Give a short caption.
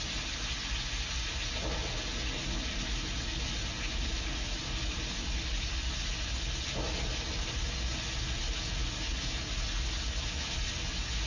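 Simulated thunderstorm: a steady rain-like hiss over a continuous low rumble, with no distinct thunderclaps.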